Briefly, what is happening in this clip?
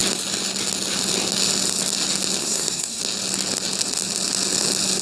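Electric arc welding: the arc crackling and sizzling steadily, with a constant low hum underneath.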